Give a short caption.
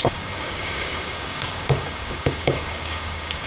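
Cloth rubbing and wiping over small metal clock parts, with scattered light clicks and knocks as the parts are handled on a workbench.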